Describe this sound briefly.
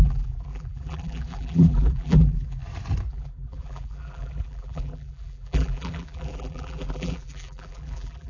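Handling noises inside a car cabin.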